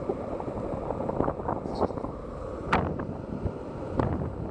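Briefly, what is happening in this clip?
Longboard wheels rolling on asphalt with a steady rumble, and wind buffeting the microphone.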